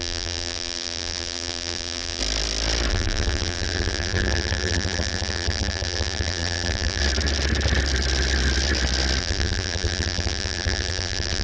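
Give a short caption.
Sport motorcycle ridden on track, heard from on board: the engine and heavy wind noise, the engine note rising and falling slightly.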